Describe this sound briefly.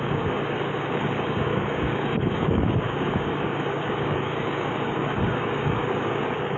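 A motor vehicle's engine runs steadily while driving, with tyre and road noise. Irregular gusts of wind buffet the microphone.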